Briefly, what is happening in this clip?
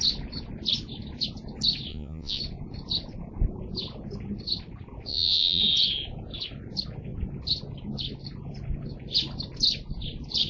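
Small songbirds chirping over and over in short high notes.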